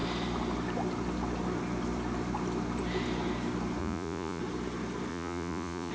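Steady low hum with a faint, even trickle of water over it, unchanging throughout.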